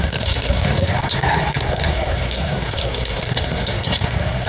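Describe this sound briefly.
Water running from an outdoor tap and splashing over hands rinsed under the stream, with many small drips and splashes. It starts a moment in.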